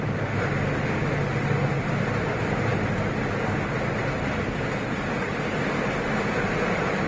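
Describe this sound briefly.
Heavy rain pouring down onto flooded pavement and puddles, a steady hiss that grows gradually louder over the stretch.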